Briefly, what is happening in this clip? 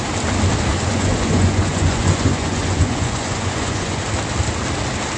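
Steady rain falling.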